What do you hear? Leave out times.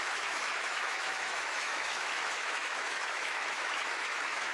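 A large audience applauding, many people clapping in a steady, dense patter that fills the hall.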